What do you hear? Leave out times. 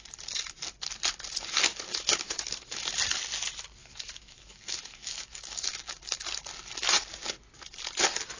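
Trading card pack wrappers crinkling and tearing as packs are ripped open, with cards rustling as they are handled and stacked. The rustle comes in irregular bursts throughout.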